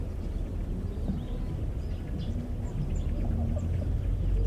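Outdoor ambience: scattered short bird chirps and a few faint low calls over a low rumble that grows louder toward the end. No rooster crow.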